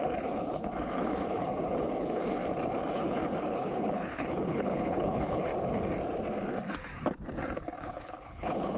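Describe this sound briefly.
Skateboard wheels rolling over rough concrete.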